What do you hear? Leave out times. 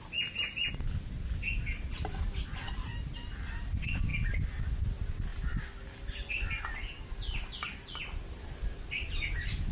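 Birds chirping with many short calls over a low rumble of wind on the microphone.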